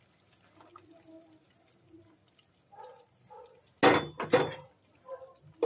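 Hot milk trickling faintly from a steel pot into a nonstick pan, then two loud clanks of kitchen pots and utensils knocking together about three and a half seconds in, followed by a few lighter clicks.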